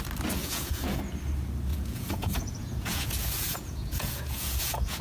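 Broom sweeping the boat's deck: bristles brushing in uneven strokes with pauses, and a few sharp knocks.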